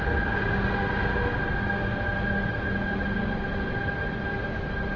Yangpu District, Shanghai - Line 10 (Shanghai Metro)
from Wujiaochang station to East Yingao Road station, Binaural recording, Zoom H6+ Soundman OKM II